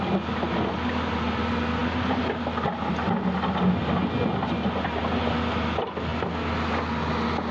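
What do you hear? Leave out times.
Hyundai 220-9S crawler excavator's diesel engine running steadily under work, with scattered knocks and clacks of rocks being moved by the bucket.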